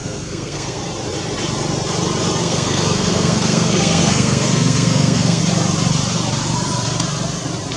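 A motor vehicle passing: a low running rumble that swells to its loudest about halfway through, then fades away.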